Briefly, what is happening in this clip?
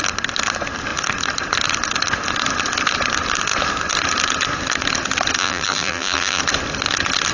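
Raindrops striking a camera mounted on a moving motorbike in heavy rain.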